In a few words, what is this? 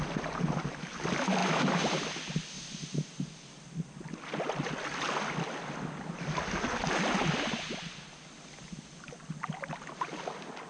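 sea waves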